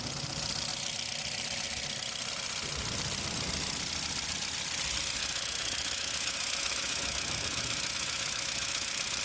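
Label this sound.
car engine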